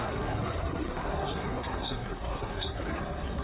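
Suzuki Access 125 scooter's single-cylinder four-stroke engine running steadily as the scooter is ridden, with road noise.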